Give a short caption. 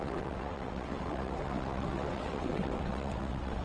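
Wind buffeting the microphone over sea water lapping and splashing, a steady rushing noise.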